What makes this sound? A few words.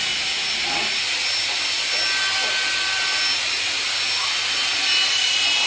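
machine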